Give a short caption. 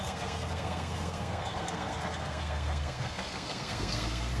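Komatsu D65PX bulldozer's diesel engine running steadily under load as it pushes dirt.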